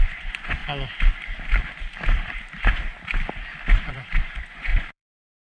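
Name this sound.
footsteps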